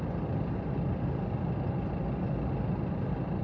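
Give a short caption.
Steady running noise of a moving road vehicle, an even rumble with a faint steady whine.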